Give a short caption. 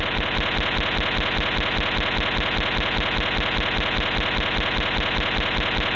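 Small electric motor running steadily, a loud buzz with a rapid, even pulse.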